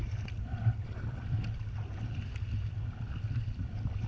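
Sea water splashing and sloshing against a sit-on-top kayak's hull and paddle blades as it is paddled through light chop, over a steady low rumble.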